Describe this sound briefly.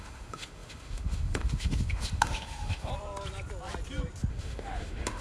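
Pickleball paddles hitting a hollow plastic ball: sharp pops scattered irregularly, from the near court and the courts around it, over the chatter of players' voices and a low rumble.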